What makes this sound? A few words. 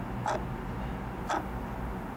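clock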